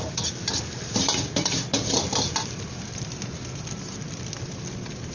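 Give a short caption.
Metal ladle clanking and scraping against a wok as fried rice is stirred and tossed over a gas flame, with sizzling. The clanks come in quick irregular strokes.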